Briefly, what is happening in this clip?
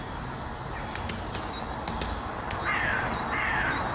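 Great spotted woodpecker pecking at a wire-mesh peanut feeder, giving scattered sharp taps.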